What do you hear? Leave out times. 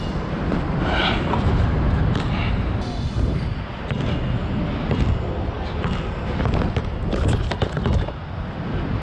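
Nike True Grip basketball bouncing on the court, an irregular string of thuds from dribbles and landings, over a steady low rumble.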